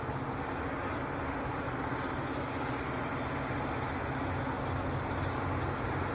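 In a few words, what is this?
diesel locomotive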